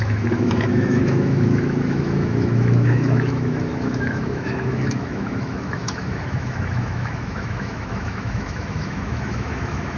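Chicken pieces bubbling and sizzling in hot oil in a pan over a wood fire.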